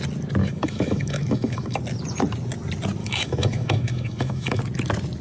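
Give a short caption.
Eating sounds: scattered crisp clicks and crackles of cooked crab shells being chewed and handled.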